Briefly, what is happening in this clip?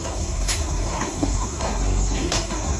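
Low steady rumble of a rice-paper steamer pot boiling over the fire, while a ladle spreads rice batter over the steaming cloth, with a few sharp clicks and scrapes from the ladle. A few faint high chirps sound in the background.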